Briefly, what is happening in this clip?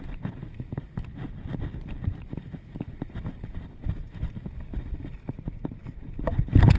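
Mountain bike rattling and knocking as it is ridden fast over a bumpy dirt trail, with irregular jolts and clatters.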